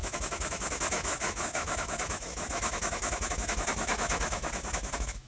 Sound effects > Objects / House appliances
Pencil scribbles/draws/writes/strokes at unpredictably speeds.